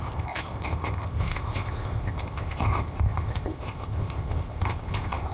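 Light clicks and taps of metal and glass parts being handled as a ceiling fan's light kit is fitted back onto the switch housing, with one louder knock about two and a half seconds in.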